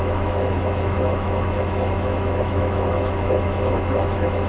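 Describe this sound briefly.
Steady electrical mains hum: a constant low buzz made of several steady tones, with nothing else standing out.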